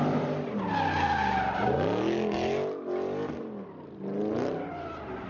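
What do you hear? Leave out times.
A car's engine revving hard, its pitch swinging up and down again and again, with tires screeching and skidding as the car spins donuts in its own tire smoke.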